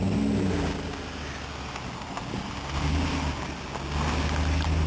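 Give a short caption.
Pickup truck engine being revved hard as the truck is driven around, the pitch rising and falling over and over.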